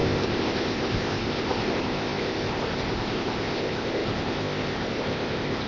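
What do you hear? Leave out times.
Shallow rocky river running over stones and boulders in small rapids: a steady rush of babbling water.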